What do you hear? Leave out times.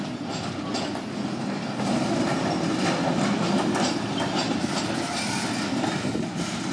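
Freight cars of a train backing through a wye rolling slowly past, their wheels clacking over rail joints with a steady rumble.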